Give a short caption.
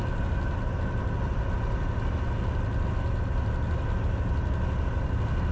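Semi truck's diesel engine running steadily under road noise: a low, even drone with steady tones above it, unchanging in pitch and level.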